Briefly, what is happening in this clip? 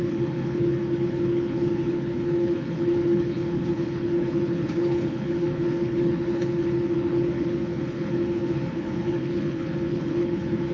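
Boeing 787 cabin noise while taxiing: a steady drone from the engines at low power and the cabin air system, heard from inside the cabin. A strong, steady hum tone runs through it.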